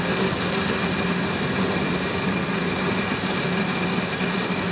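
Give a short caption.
Shay geared steam locomotive standing with steam hissing steadily and a steady hum underneath.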